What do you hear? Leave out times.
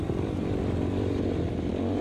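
Racing ATV engine running hard and steadily at speed, recorded on board, with a rough, noisy rumble and no let-up.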